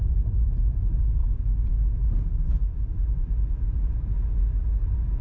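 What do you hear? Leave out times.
Car driving along a road, a steady low rumble of engine and tyres, with a few faint ticks.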